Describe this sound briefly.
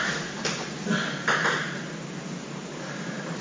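Table tennis ball clicking off the rackets and the table in a rally.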